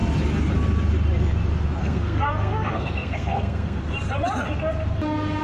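Diesel train (DEMU) at a standstill, its engine running with a low steady hum while people's voices are heard alongside. A steady horn note cuts off just after the start, and the train's horn sounds again near the end as it is flagged off for departure.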